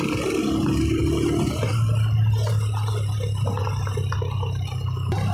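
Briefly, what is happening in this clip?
Motorcycle engine running under way, its pitch rising several times as it accelerates, over a steady rush of wind and road noise.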